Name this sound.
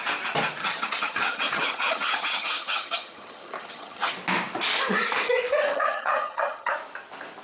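laughter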